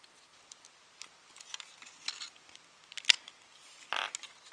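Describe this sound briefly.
A small plastic LEGO car handled and turned in the fingers close to the microphone: scattered clicks, taps and rustles of plastic bricks and fingers.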